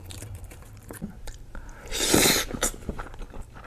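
Close-up chewing of a mouthful of tomato spaghetti: soft wet clicks and smacks of the mouth, with a louder half-second rush of noise about two seconds in.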